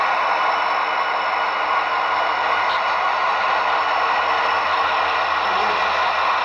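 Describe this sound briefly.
HO scale model diesel locomotives running slowly along the track: a steady mechanical running sound with several held tones, unchanging in level.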